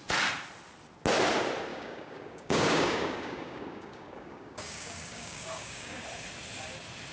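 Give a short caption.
Aerial fireworks bursting: about seven sharp bangs, each trailing off in a long echo, with a steady hiss under the first several.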